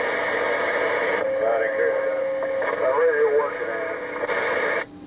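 A CB radio receiving replies to a radio check: distant voices buried in heavy static come through the radio's speaker. The static changes character about one and a half seconds in and cuts off abruptly near the end.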